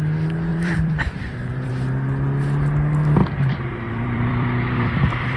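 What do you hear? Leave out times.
Fiat 500 Abarth's turbocharged 1.4 T-Jet four-cylinder, stage 1 remap with a stainless-steel silencer, accelerating hard through several gears, its pitch rising and falling back at each shift and growing louder as the car approaches.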